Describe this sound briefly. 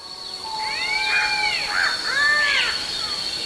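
Outdoor animal ambience: a steady high-pitched insect drone with scattered short bird chirps.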